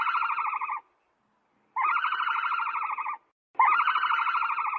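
An animal call presented as the ostrich's sound: a buzzy, rattling trill given three times, each lasting about a second and a half, with short silent gaps between.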